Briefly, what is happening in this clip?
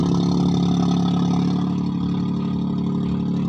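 Tractor engine running without a silencer, its open exhaust loud and steady as it pulls a rotavator through a flooded paddy field.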